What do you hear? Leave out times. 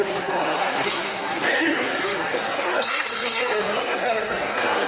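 Gymnasium hubbub: many spectators and players talking at once in a large echoing hall, with a basketball bouncing on the hardwood floor and a few short high squeaks.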